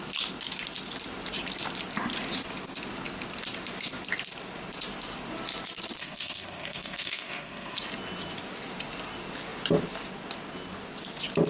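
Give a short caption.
A laptop battery pack taken apart by hand: its 18650 cells in their plastic holder and the black plastic case click, crack and rattle irregularly.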